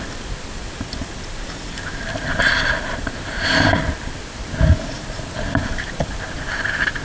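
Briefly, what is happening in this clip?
Paraglider pilot's harness, straps and clothing rustling as he shifts while hanging in a tree, with occasional soft knocks and a couple of sharp clicks.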